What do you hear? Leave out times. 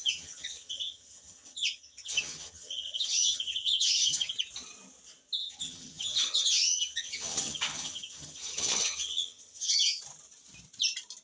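Caged finches chirping and singing in quick trills, with fluttering wings and low rustling thumps as the birds move about the cage.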